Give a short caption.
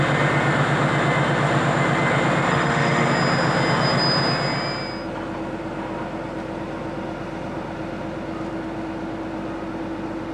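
Steady drone of the ferry MV Armorique's shipboard machinery and ventilation on the open deck, a low hum with several steady tones.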